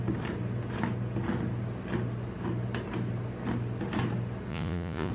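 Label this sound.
spatula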